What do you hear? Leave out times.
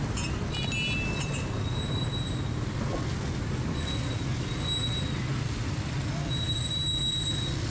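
Busy street ambience: a steady low rumble of traffic with faint voices, and a thin high whine that comes and goes.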